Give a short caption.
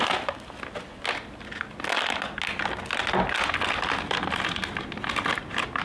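Bubble wrap and a plastic bag crinkling and rustling in the hands as a Raspberry Pi board is unwrapped, in irregular handfuls with short pauses.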